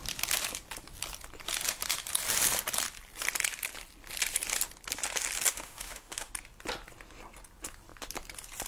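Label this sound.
plastic wrapper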